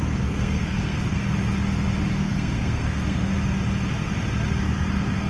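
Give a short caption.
Steady, unchanging low engine hum with no breaks.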